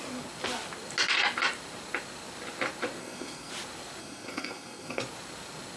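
Small metal clicks and clinks of chair hardware being handled: bolts picked up and a bolt set into the metal mechanism plate under an office chair seat. A quick cluster of sharp clinks comes about a second in, then scattered single clicks.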